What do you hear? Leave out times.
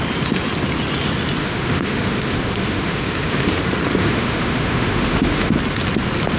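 Steady rain falling on wet foliage and a tabletop, with a handful of sharp, louder taps scattered through.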